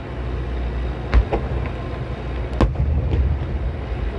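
Fireworks going off: two sharp booms about a second and a half apart, each followed by a fainter pop, over a steady low rumble.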